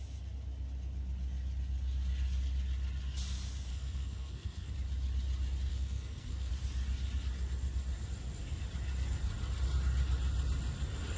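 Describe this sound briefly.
Norfolk Southern freight locomotive's horn blowing as it passes.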